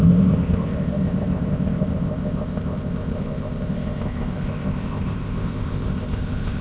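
Suzuki 40 hp four-stroke outboard idling steadily while it is flushed with fresh water from a garden hose hooked to its lower unit.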